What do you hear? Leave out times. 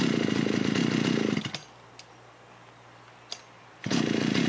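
Jonsered 820 two-stroke chainsaw cutting through a log at full throttle, its pitch sagging a couple of times as the chain bites into the wood.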